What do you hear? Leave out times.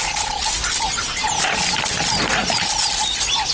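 Black-backed jackal pups whining as they jump at the adults begging for food.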